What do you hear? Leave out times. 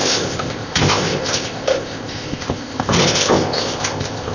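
Automatic 2D servo wire bending and butt welding machine running: a steady hum under irregular sharp metallic clacks as it bends and clamps the steel wire.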